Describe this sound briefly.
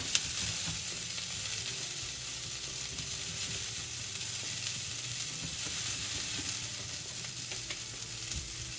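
Broccoli florets frying in hot olive oil in a skillet, a steady sizzle.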